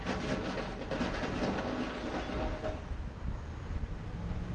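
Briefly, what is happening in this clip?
Bus running along the road, heard from inside.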